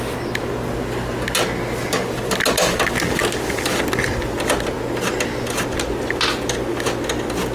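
Scattered light clicks and taps from hands working inside an open desktop computer case, on its sheet-metal frame and cables, over a steady low hum. The loudest clicks come close together about three seconds in.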